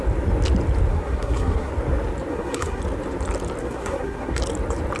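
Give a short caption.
Close-miked chewing and wet mouth sounds of someone eating puri and rice by hand, with many small clicks and a few sharper smacking or slurping sounds.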